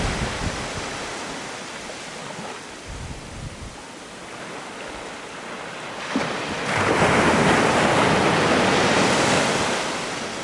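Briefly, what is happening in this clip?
Sea waves surging and breaking on a shore.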